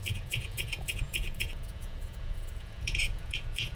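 Chef's knife chopping green onions on a wooden cutting board: quick, even knocks of the blade on the board, about four or five a second, stopping about two seconds in and starting again faster near the end.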